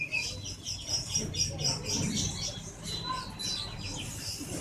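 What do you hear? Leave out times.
Small birds chirping.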